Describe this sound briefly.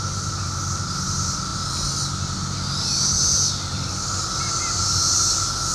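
Chorus of 17-year periodical cicadas: a steady, even insect drone, with a higher hissing layer that swells louder several times.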